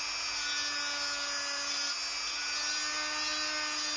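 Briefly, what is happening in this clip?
Vitals Master EU2035JMcs rotary engraver running with a steady whine as its engraving bit cuts letters into a wood-laminate board. The pitch shifts a little now and then as the bit bears into the surface.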